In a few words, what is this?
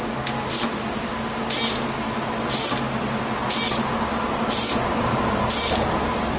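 servo motor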